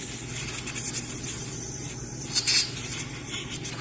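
Compressed air from a blow gun hissing through the passages of a snowmobile's Mikuni carburetor, in short blasts, the strongest a little past halfway, over a steady low hiss.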